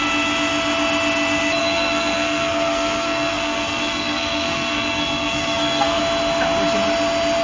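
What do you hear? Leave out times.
Steady electrical hum and whine of an induction heat-treatment line heating steel oil casing, made up of several held tones.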